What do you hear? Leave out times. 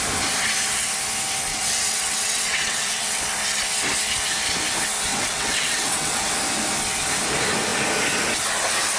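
High-pressure washer jet spraying water onto a tractor's engine, chassis and front tyre.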